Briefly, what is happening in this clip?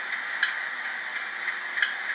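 Sound decoder in a Bachmann OO-gauge Class 37 model playing the diesel engine's idling sound through a small speaker.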